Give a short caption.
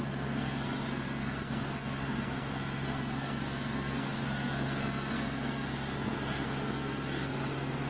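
Tractor engine driving a PTO wood chipper, running steadily.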